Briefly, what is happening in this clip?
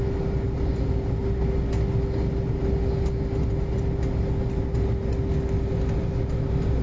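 Passenger train running at a steady speed, heard from on board: a constant low rumble of the running gear with a steady hum held at one pitch.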